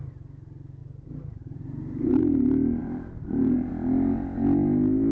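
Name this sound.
motorcycle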